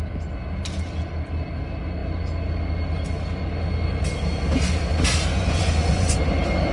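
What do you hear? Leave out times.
BNSF diesel freight train passing close by: locomotive engines rumbling and steel wheels rolling on the rails.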